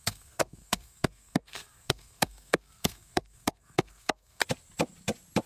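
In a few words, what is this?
knife chopping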